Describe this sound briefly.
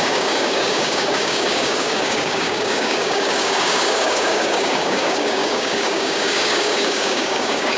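Long manifest freight train's cars rolling past at speed: a steady rush of steel wheels on rail with a steady hum underneath.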